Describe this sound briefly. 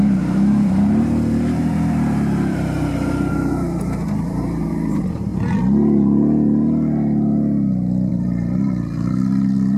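Suzuki Samurai 4x4's engine revving up and down over and over as the lifted off-roader crawls and climbs over rough, bumpy ground.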